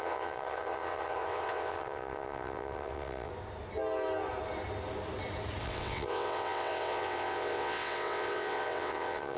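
Multi-chime air horn of a Norfolk Southern GE C40-9W locomotive blowing at close range. A long blast breaks off about three and a half seconds in, then comes a shorter blast and a final long one that ends about nine seconds in, closing a grade-crossing horn signal. The diesel rumble of the locomotives runs beneath as the train draws up and passes.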